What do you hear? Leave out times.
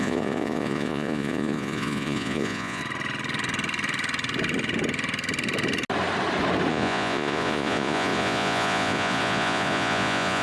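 Single-cylinder diesel engine of a two-wheel walking tractor running steadily under load while it hauls a loaded trailer through sticky mud.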